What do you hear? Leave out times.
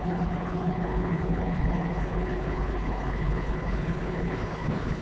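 Battery-powered tram rolling slowly into a station with a low rumble and faint steady tones.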